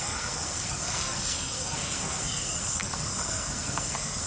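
Steady high-pitched drone of insects in the background, over a low rumble, with a few faint ticks about three to four seconds in.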